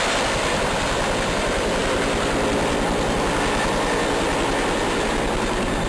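Bell 212 helicopter taking off close by: a loud, steady, fast chop from its two-bladed main rotor over the noise of its twin turbine engines.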